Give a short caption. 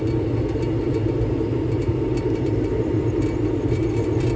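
Passenger train running along the track, heard from the open doorway of a coach: a loud, steady rumble of wheels on rails.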